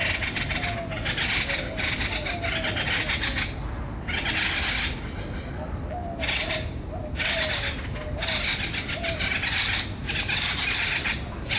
Soundscapes > Nature
Sonido aves parque El Picacho Honduras
Sound of different birds in El Picacho national park in Honduras.
ambient, birds, field-recording, honduras, park